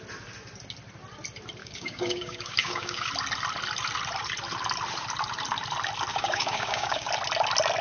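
Water pouring and splashing steadily, starting about three seconds in and growing louder toward the end, after two light knocks.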